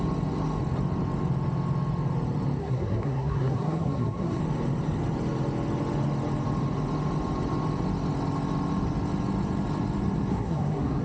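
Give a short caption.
A Brixton Cromwell 125's single-cylinder four-stroke engine running as the motorcycle rides along, with wind rushing past.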